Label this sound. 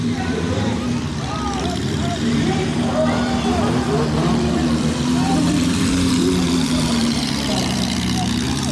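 car engine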